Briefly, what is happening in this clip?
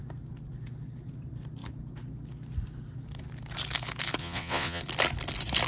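Plastic foil wrapper of a trading-card pack crinkling and being torn open.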